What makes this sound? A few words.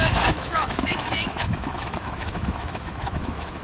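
horse hooves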